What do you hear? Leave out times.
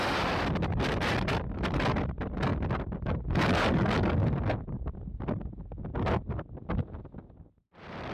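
Strong wind buffeting the camera microphone in loud, uneven gusts.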